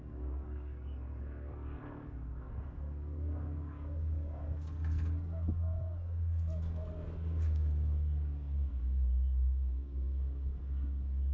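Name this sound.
engine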